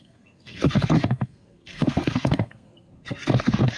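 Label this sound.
clothing rustle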